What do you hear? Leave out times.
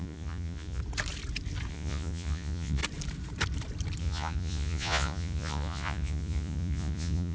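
Bare hands squelching and scooping through wet mud and muddy water, with many short irregular wet slaps and clicks over a steady low rumble.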